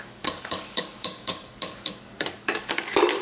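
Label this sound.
stick blender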